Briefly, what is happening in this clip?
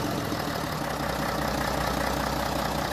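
AEC 9.6-litre six-cylinder diesel engine of a Routemaster bus idling steadily with its bonnet open.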